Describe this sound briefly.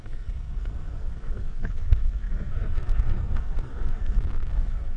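Wind buffeting a helmet-mounted camera's microphone while a mountain bike rolls down a gravel trail, with a low rumble and scattered clicks and rattles from the tyres on loose stones.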